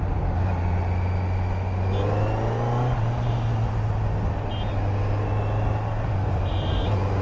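Kawasaki Z900's 948 cc inline-four engine running steadily under way, its pitch rising briefly about two to three seconds in. A few short high beeps sound over it.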